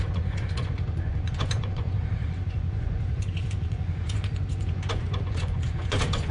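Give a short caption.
Small metal objects jingling and clinking in scattered short bunches over a steady low hum.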